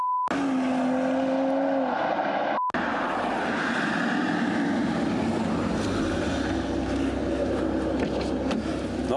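BMW M240i's B58 turbocharged straight-six running while the car is under way, with wind and road noise over it. A short steady beep tone sounds near the start.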